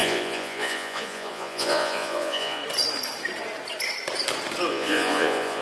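Handball drill in a sports hall: the ball slapping into hands and bouncing on the floor, with short high sneaker squeaks and running footsteps, all echoing in the hall.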